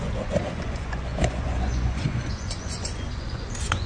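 A metal fork clicking and scraping in a ceramic bowl of lamb stew, with the small mouth sounds of someone eating. There are a few sharp clicks, the strongest near the end, over a steady low background rumble.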